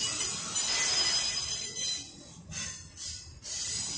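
Freight train of double-stacked container well cars passing close by: steel wheels squealing and hissing on the rail in a loud, high-pitched din, which dips briefly twice near the end.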